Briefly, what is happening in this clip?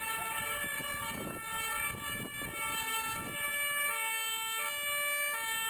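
Dutch fire engines' two-tone sirens sounding on an emergency run, switching steadily between a high and a low pitch as they approach.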